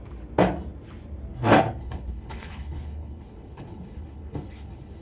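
Two knocks about a second apart, the second one louder and longer, like a cupboard or door being shut, followed by a couple of fainter clicks.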